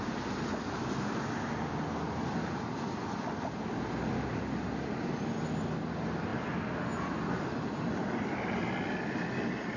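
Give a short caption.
Freight cars of a manifest train rolling past: a steady loud rumble of steel wheels on the rails.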